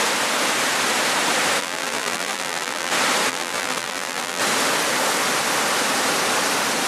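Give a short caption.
Steady rush of a mountain stream's waterfalls pouring over rocks into a pool, an even hiss of falling water.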